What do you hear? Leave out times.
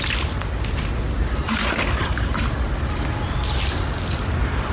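Water poured by hand onto garden soil and plants in irregular short splashes and trickles.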